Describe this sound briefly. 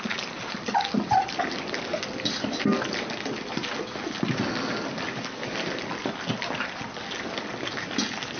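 A litter of puppies eating soft, wet puppy food from shared steel pans: an irregular patter of wet lapping, smacking and small clicks, with a few louder knocks.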